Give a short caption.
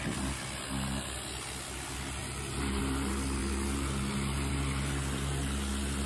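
A pressure washer's engine running steadily while the high-pressure water jet hisses against concrete steps and a curb.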